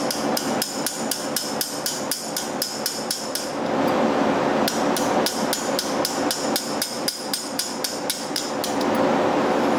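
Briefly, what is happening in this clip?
A small ball-peen hammer tapping rapidly on steel on an anvil, striking a concrete-nail hook held against a horseshoe.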